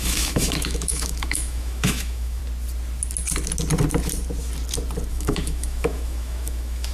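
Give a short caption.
Irregular small metallic clicks and taps as the steel links, pins and spider of a tractor live power clutch are fitted together by hand.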